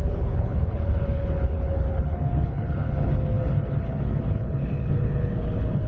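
Electric tram running on street track, heard from on board: a steady low rumble of wheels on rails, with the whine of the traction motors falling slowly in pitch as the tram slows for its stop.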